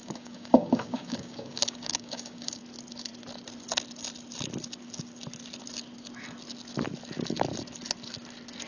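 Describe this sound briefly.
Hedgehog chewing through a cicada's hard shell: irregular crunches and sharp clicks.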